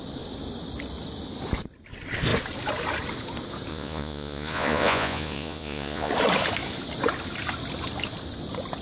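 River water splashing and sloshing around a man's legs as he wades through knee-deep water, rising in several surges as he steps. A sharp click and a brief dropout about one and a half seconds in mark a break in the recording.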